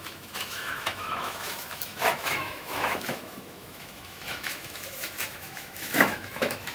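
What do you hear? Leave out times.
Keyboard packaging being handled: cardboard box and insert and a plastic bag.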